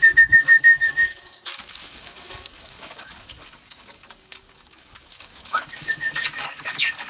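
Parrots calling: a loud whistled call that rises, then holds a fast trill for about a second and a half, and a shorter one about five and a half seconds in, with high chirps and light clicks between.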